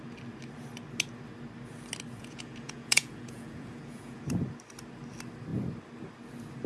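Light clicks and taps of Craftsman drill housing parts being handled and fitted together by hand, with three soft low bumps in the second half.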